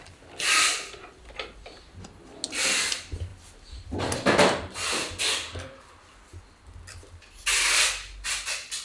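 Hands working on a new motorcycle: four short rubbing, scraping bursts with light knocks between them.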